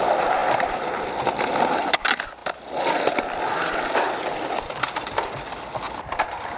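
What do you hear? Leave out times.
Skateboard wheels rolling over rough concrete, with sharp clacks of the board hitting the ground from tricks.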